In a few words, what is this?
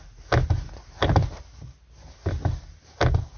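car pedals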